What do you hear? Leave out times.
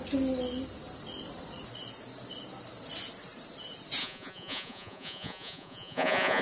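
Crickets chirping steadily, a constant high trill with a faint regular pulse. A few knocks of metal cookware being handled cut through it.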